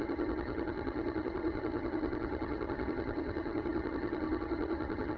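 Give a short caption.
Motorcycle engine idling steadily and evenly.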